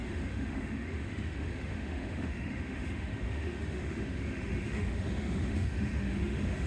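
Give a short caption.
Freight cars of a Union Pacific manifest train rolling past a grade crossing: a steady, loud low rumble of steel wheels on rail.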